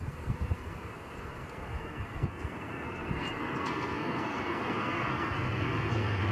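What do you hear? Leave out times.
Airbus A380 on final approach, its four jet engines making a steady rushing noise that grows louder as the airliner nears, with a thin high whine on top.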